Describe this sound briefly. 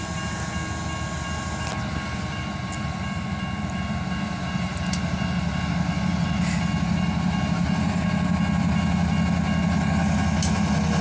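BNSF GE diesel freight locomotive approaching, its engine rumble growing steadily louder as it nears.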